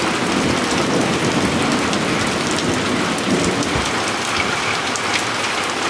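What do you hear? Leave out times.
Heavy thunderstorm rain pouring steadily.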